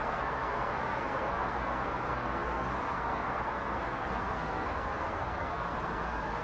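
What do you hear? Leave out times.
Dense city street traffic: a steady hum of engines and tyres from many cars.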